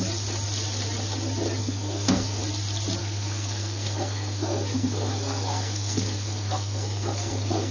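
Fried onions sizzling steadily in hot oil in a pot while a wooden spatula stirs them, with small scrapes and a sharp knock about two and a half seconds in. A steady low hum runs underneath.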